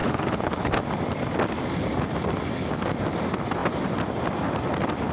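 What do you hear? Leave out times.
Hazara Express passenger train running, a steady loud rumble and rush of noise from the moving carriage.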